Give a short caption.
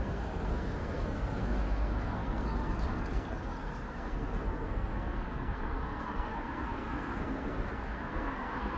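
City street traffic: a steady rumble of passing cars.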